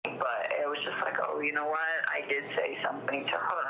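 A person talking over a telephone line, the voice thin and cut off above and below as on a phone call. It begins abruptly a moment in, after a brief silence.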